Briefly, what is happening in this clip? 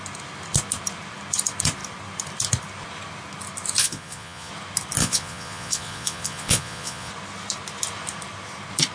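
Plastic building bricks clicking and snapping together as pieces are pressed on and handled. The clicks are scattered and irregular, with a few louder snaps spread through.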